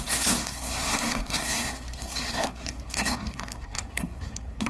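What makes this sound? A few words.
wax beads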